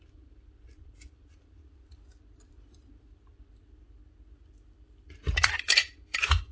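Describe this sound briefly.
Small metal and plastic parts of a Paslode gas nailer clicking, clinking and knocking as they are handled and fitted together during reassembly. Scattered light clicks.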